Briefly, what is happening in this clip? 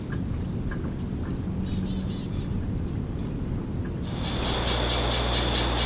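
Sparse high, thin wild-bird chirps.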